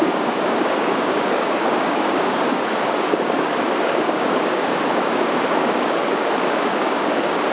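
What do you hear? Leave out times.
Steady rush of a mountain stream flowing, an even, unbroken water noise, with a few faint clicks.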